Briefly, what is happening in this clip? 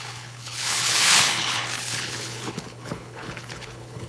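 A soap-soaked sponge squeezed and wrung in a sink of foamy water.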